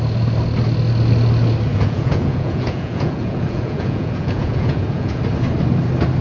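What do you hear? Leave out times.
A C.P. Huntington miniature train running, heard from a passenger car.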